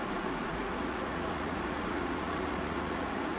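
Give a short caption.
Steady, even background noise with no distinct events.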